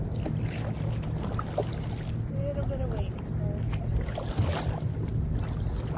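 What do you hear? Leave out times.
Water splashing and sloshing around a paddleboard.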